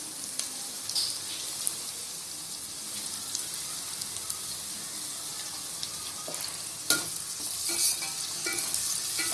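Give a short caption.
Shallots and garlic sizzling in hot oil in a stainless steel pot, with a steady hiss.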